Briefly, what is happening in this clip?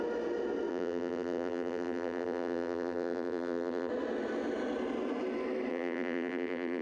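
LGB garden-scale model train, a red Rhaetian Railway electric locomotive hauling coaches, running past close by with a steady rolling hum of wheels on track.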